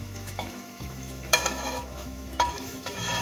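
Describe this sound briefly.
Cut burger bun halves toasting face-down on a hot flat metal pan, sizzling, as a metal spatula scrapes and presses on them in several short bursts.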